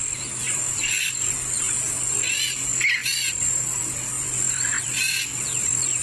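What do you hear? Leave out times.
Steady high-pitched insect drone of crickets or cicadas, with frequent short bird chirps and calls over it.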